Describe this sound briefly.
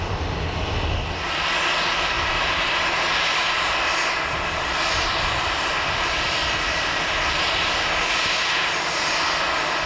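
Jet airliner engines running close by.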